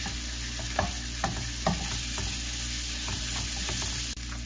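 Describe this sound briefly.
Egg fried rice with shrimp sizzling in a nonstick frying pan while a wooden spatula stirs and scrapes it. The spatula knocks sharply against the pan now and then.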